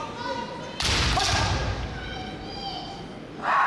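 A kendo attack about a second in: a sudden loud stamp of the foot on the wooden floor with the crack of a bamboo shinai strike and a shout (kiai). Another short, loud shout comes near the end as the fencers close in.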